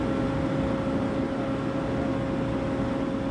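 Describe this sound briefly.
Heavy lifting machinery running steadily while a railcar hangs from the crane: an even drone with a constant hum.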